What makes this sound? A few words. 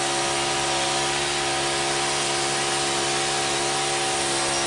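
sawmill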